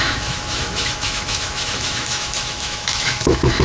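Ink blending tool with a foam pad being dabbed and rubbed over a small piece of cardstock, a faint soft scuffing, with a few quick taps a little after three seconds in.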